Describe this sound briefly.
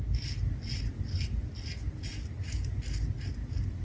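Fine DE5 double-edge safety razor with a Feather blade scraping through lathered two-and-a-half-day stubble.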